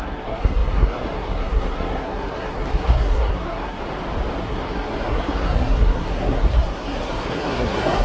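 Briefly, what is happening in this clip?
Strong winter-storm wind blowing in gusts that swell and ease, buffeting the microphone with a low rumble.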